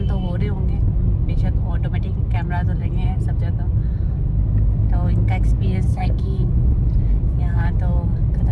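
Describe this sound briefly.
Steady low rumble of a car's engine and tyres heard from inside the cabin, under talking.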